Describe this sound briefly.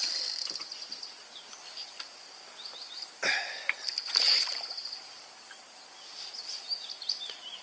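Water splashing and sloshing at the surface next to a small boat as a hooked pike swirls on the line.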